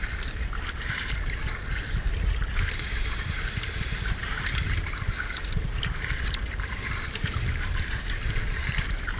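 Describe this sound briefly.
Kayak paddle strokes: the blades of a double-bladed paddle dipping and pulling through calm river water, with small splashes and drips. Under them runs a low rumble of wind on the helmet camera's microphone.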